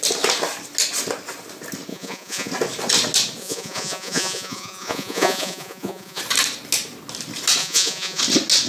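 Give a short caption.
A dog nosing and pawing at a round plastic treat-puzzle feeder, giving a long run of irregular plastic clicks, taps and clatter as the lids slide and the disc shifts on the floor.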